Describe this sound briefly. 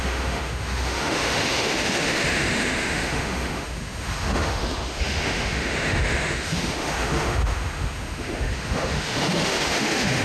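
Sea waves breaking on a sandy beach, the surf washing in and out.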